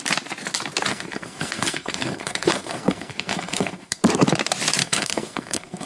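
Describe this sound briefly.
Plastic packaging being handled, crinkling and rustling with many sharp clicks and knocks.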